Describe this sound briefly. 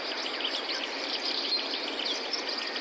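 Outdoor bird chorus: many small birds chirping in quick, short calls over a steady hiss.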